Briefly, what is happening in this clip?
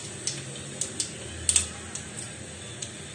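Cumin seeds frying in hot ghee in a kadhai.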